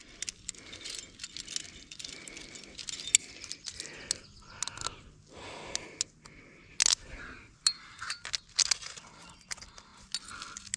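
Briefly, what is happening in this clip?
Metal climbing gear on a rack, carabiners and protection, clinking and jangling in irregular sharp clinks.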